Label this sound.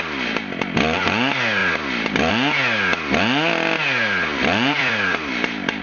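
chainsaw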